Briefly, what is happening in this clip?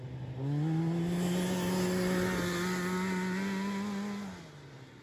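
Yamaha 540 two-stroke snowmobile engine running in a homemade buggy.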